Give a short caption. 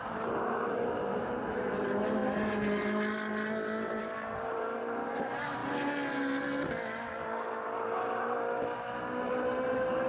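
Several racing engines running at once without a break, their pitches slowly rising and falling as they go round.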